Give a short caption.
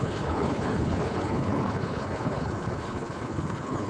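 Sur-Ron electric dirt bike's motor whining.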